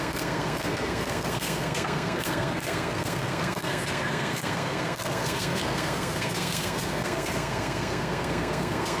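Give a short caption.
Steady kitchen background noise at a crepe counter.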